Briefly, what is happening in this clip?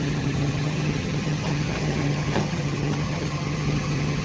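Massey Ferguson 241 DI tractor's diesel engine idling steadily close by.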